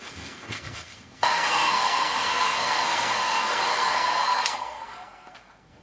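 A towel rubbing hair. Then, about one and a half seconds in, a hair dryer switches on suddenly and blows with a steady whine for about three seconds. It is switched off and winds down.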